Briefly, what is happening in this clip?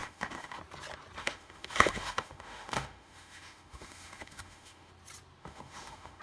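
Handling noise from unpacking a small cardboard box with a foam insert: scraping, rustling and tapping of cardboard and foam under gloved hands.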